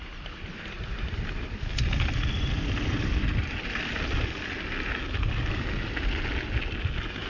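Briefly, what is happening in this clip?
Wind rushing over a chest-mounted GoPro Hero 7 Black's microphone.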